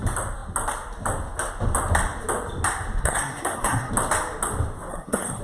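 A table tennis rally: the ball clicks sharply off the paddles and the table in quick succession, about three clicks a second, and the rally stops about five seconds in.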